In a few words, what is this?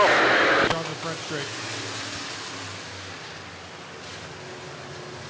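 race car engines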